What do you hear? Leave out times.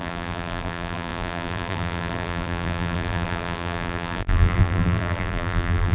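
Military Humvee diesel engine running with a steady low rumble.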